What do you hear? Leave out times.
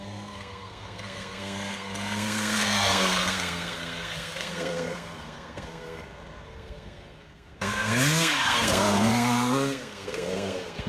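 Dirt bike engine revving as it is ridden.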